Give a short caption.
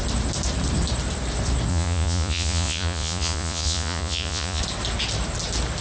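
Rain dripping during a storm: scattered drops tap close by over a steady low rumble.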